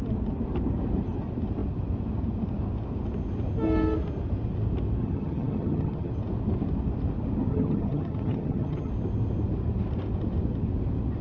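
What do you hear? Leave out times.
Jan Shatabdi Express passenger train running, with a steady rumble of a moving coach heard from a non-AC coach.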